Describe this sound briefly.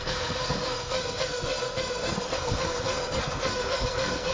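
Lathe boring out a cast pump housing: the spinning cutter bar cuts the metal with several steady, high-pitched squealing tones over a grinding noise.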